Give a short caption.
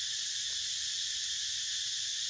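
Steady, shrill insect chorus, continuous and unchanging in level.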